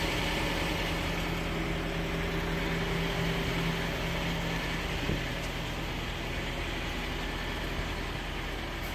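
Heavy diesel engine idling steadily, a low even drone.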